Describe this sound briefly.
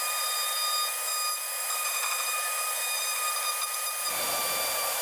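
Die grinder with a tapered burr running at a steady high whine, grinding a V-groove into a broken plastic headlight tab to prepare it for welding.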